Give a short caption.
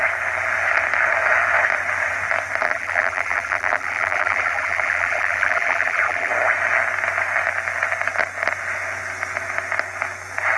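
Static from an ARC-5 command set receiver, heard through its loudspeaker: steady hiss sprinkled with crackles and clicks. The set is being tuned across the 160-metre band, where no station comes in.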